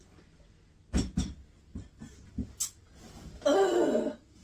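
Knocks and taps from a wooden kitchen cabinet door being opened overhead: two sharp knocks a little after a second in, then a few lighter taps and a click. Near the end, a short wordless vocal sound from a woman, like a strained hum.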